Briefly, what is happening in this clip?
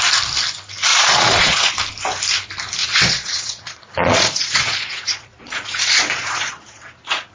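Irregular rustling and crinkling of packaging being handled, in uneven bursts with short pauses between them.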